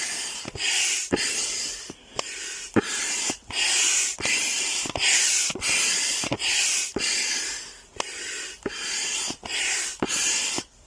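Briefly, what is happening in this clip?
Hand pump pushing air through a hose into a large inflatable duck.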